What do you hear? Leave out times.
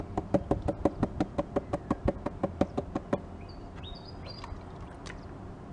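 Plastic gold pan being shaken in a tub of muddy water.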